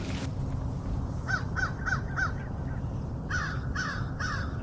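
A crow cawing in two runs of short, harsh caws, about three a second: four caws one and a half seconds in, then another four starting about three and a half seconds in, over a steady low rumble.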